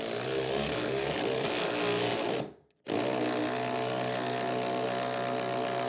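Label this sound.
impact driver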